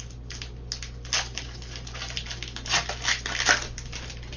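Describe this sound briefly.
Trading-card hobby box and its foil packs being opened by hand: irregular crinkling, rustling and tearing of plastic wrap and foil, with a few sharp snaps, over a steady low hum.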